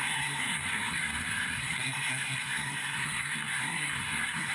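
DJI F450 quadcopter's electric motors and propellers whirring steadily in flight, heard from the GoPro mounted on its frame.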